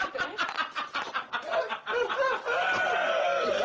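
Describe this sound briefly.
Several men laughing hard together, with high cackling laughs and short shouts.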